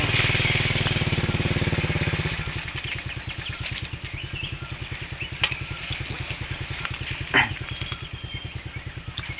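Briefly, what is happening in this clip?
A small engine running steadily.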